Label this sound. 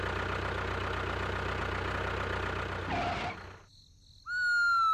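engine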